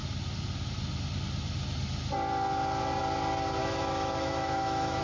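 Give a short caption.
Union Pacific diesel locomotives leading a grain train approach, their low engine rumble steadily growing louder.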